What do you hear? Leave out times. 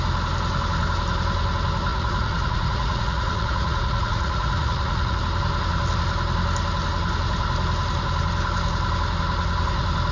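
Inboard diesel engine of a hire motor cruiser running steadily under way, heard from inside the wheelhouse: an unchanging low rumble with a steady mid-pitched hum over it.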